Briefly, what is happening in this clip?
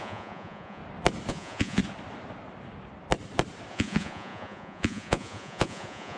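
Aerial fireworks display.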